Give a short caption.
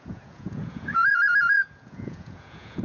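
Goose honks.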